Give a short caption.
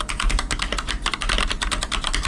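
Fast, continuous typing on a Monstargear Ninja87 Arc XD mechanical keyboard with a full acrylic case and Gateron Black linear switches: a dense run of keystroke clacks with a couple of brief pauses.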